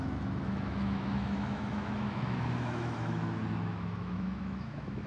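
Car engines running at low speed as cars roll slowly past, a steady low engine note that shifts in pitch and fades a little toward the end.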